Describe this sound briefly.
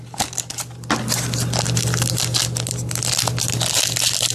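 Foil wrapper of a Yu-Gi-Oh! Abyss Rising booster pack crinkling and tearing as it is opened by hand.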